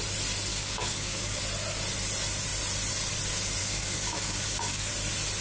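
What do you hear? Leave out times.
Grated coconut and jaggery sizzling in a nonstick pan while a wooden spatula stirs and scrapes through it, with scattered light taps of the spatula against the pan. The jaggery is melting into the coconut as the sweet filling cooks, with no water added.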